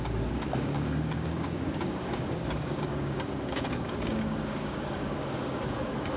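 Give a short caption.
Car engine and road noise heard from inside the vehicle while driving slowly, the engine's pitch rising and falling as it speeds up and slows.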